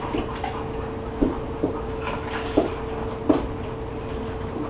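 A dog pulling a refrigerator door open, heard as about half a dozen light, scattered clicks and knocks over a faint steady hum.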